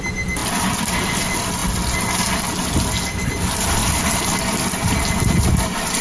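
Rinse water spraying steadily from a hand-held nozzle onto freshly anodized aluminium parts on a rack, splashing down into a plastic bucket. The spray starts about half a second in and runs on evenly.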